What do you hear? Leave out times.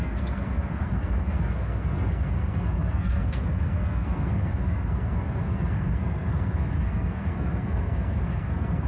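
Steady rumble of a passenger train running, heard from inside the carriage, with a few faint clicks over it.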